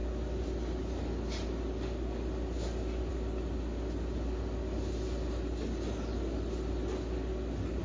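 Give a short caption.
Steady machinery drone with a constant low hum and a steady tone over it, broken by scattered light clicks and taps of hands and tools working on the machine.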